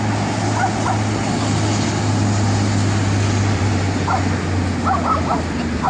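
A dog giving short high yips, two at first and then quick clusters of three or four from about halfway through, over a steady low hum of traffic.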